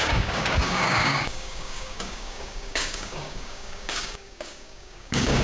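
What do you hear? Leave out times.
Knocks and thuds from a wooden door: a busy stretch of handling first.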